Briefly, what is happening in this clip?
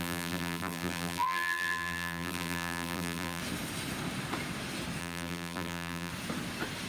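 A steam-hauled train passing.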